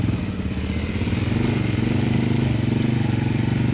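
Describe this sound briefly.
Quad bike (ATV) engine running as it rides along at low speed, its pitch wavering up and down with the throttle several times.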